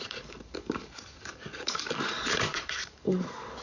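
Printed cardboard sleeve of an eyeshadow palette being torn and pulled open, with small crinkles and scrapes and one louder tear about two and a half seconds in.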